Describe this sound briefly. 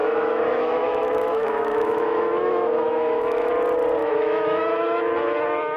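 Two-stroke Grand Prix racing motorcycles at full throttle, several engines heard at once. Each engine's high whine climbs in pitch and drops back at every gear change.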